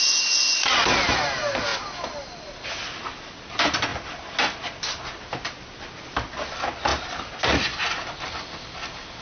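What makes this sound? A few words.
heat gun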